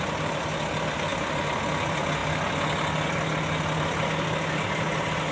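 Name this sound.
truck engine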